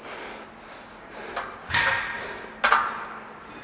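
A lifter's hard, gasping breath about two seconds in, after an exhausting set of barbell squats. Just before three seconds comes a sharp metallic clank of the loaded barbell in the squat rack, with a short ring.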